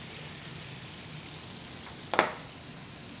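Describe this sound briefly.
Chicken pieces deep-frying in hot oil in a pan: a steady sizzle.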